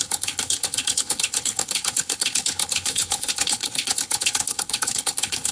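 Push-button speaker switches on an Onkyo TX-26 receiver being worked in and out over and over to spread freshly injected contact cleaner: a fast, even run of clicks.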